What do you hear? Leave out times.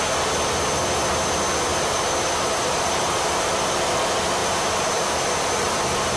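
Old front-loading washing machine on its spin cycle.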